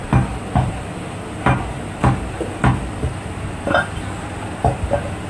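Butcher's cleaver chopping water buffalo meat into cubes on a wooden log block: about ten sharp chops, roughly one every half second, ending about five seconds in.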